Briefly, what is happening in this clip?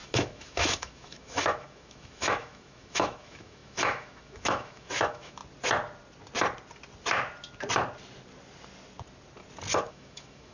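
Kitchen knife chopping eggplant into chunks on a wooden cutting board.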